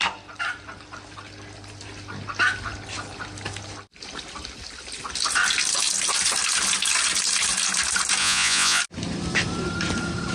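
A few light clicks of river pebbles being set in place. About five seconds in, water starts to run loudly and steadily from a pipe onto the pebbles, then cuts off suddenly.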